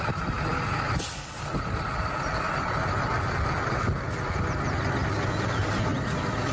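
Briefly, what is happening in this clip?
Heavy vehicle engine running steadily and loudly.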